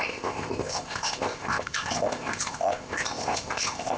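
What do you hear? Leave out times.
Close-miked mouth sounds of someone biting and chewing watermelon and konjac jelly, with many small irregular wet clicks throughout.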